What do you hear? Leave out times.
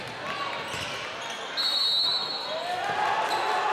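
Crowd voices and shouting in a basketball gym, with a basketball bouncing on the hardwood court.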